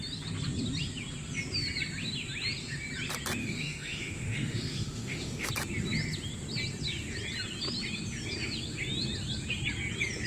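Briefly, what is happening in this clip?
Many wild birds chirping and calling all through, over a steady high-pitched buzz and a low rumble. Two sharp clicks.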